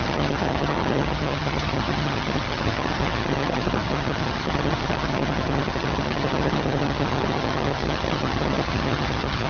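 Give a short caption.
Heavy rain falling steadily: a dense, even patter of drops hitting surfaces.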